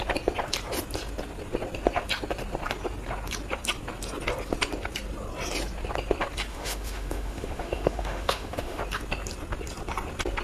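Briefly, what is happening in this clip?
Close-miked eating sounds of a person chewing and slurping a mouthful of noodles, with many short wet clicks of the mouth.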